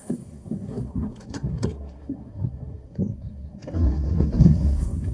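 Car's cabin rumble from engine and road, with scattered small knocks and rattles; it grows louder and noisier about four seconds in.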